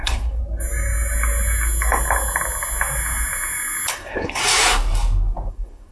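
An e-cigarette coil firing at 13.5 watts during a draw of about three seconds: a faint hiss of air with a thin high whine and a few crackles of liquid on the coil. It cuts off with a click about four seconds in, and a breathy exhale of vapour follows.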